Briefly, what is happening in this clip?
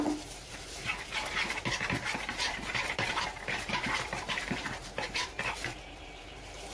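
Metal spoon stirring a thin flour-and-water batter in a plastic bowl.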